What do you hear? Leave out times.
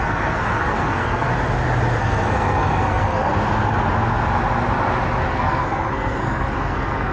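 Jet airliner climbing out after takeoff.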